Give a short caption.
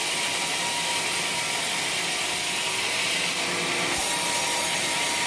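A band sawmill blade cutting lengthwise through a waru (hibiscus) log: a loud, steady, high hiss of sawing with a faint steady whine underneath.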